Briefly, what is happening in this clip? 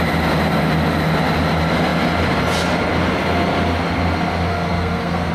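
Class 158 diesel multiple unit pulling away under power.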